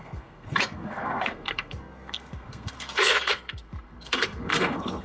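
Metal clanks and clicks from an aluminum deer cart's frame and wheel being unfolded and fitted together: a handful of sharp knocks, the loudest clatter about three seconds in.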